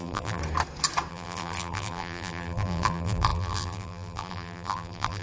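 Small metallic clicks and light rattling of a wall switch and copper wire being handled, as a wire is worked onto the switch's screw terminal. A low steady hum sits under the clicks.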